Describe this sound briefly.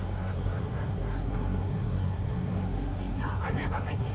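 Takeuchi TL8 compact track loader's diesel engine running at a steady pace while it carries a load. Chickens can be heard over it.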